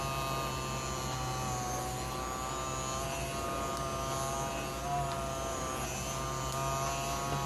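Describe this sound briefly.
Small handheld red-light massage device humming steadily, its several tones wavering slightly in pitch.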